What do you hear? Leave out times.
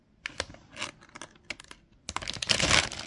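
Clear plastic bags holding model-kit runners crinkling as they are handled, with many light clicks of the plastic runners and parts.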